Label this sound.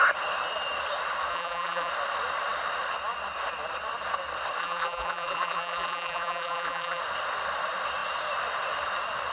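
CB radio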